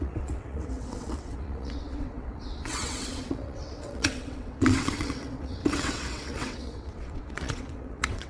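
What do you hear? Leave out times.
Handling noise: scattered knocks and clicks as plastic tubing and a small metal gear pump are moved and set down on a cloth-covered bench, with a couple of brief rustles.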